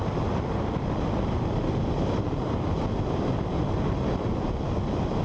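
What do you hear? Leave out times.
Honda CR-X engine running hard at speed, mixed with heavy wind rush on a camera mounted outside the car. Late on, the revs drop as the car slows.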